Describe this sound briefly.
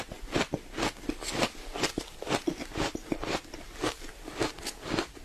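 Close-miked crunching and chewing of a mouthful of shaved ice.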